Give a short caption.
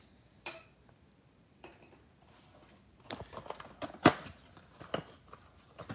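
A cardboard trading-card box being handled and torn open by hand, with the pack inside it being pulled out.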